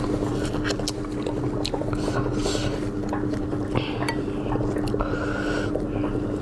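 Plastic-gloved hands tearing apart saucy braised pork: wet, sticky squishing and pulling, with many small clicks and crackles.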